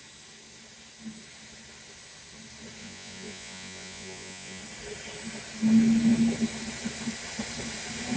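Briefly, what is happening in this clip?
Dyson Airwrap hair styler running, its fan blowing a steady airy hiss with a thin high whine from the motor as hair is wrapped around the curling barrel.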